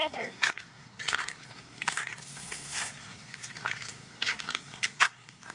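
A brief voice at the start, then irregular crackling clicks and footsteps on sandy dirt.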